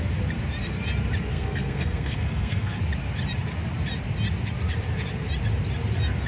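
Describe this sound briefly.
Wind buffeting the microphone with a steady low rumble, over faint, scattered short high chirps.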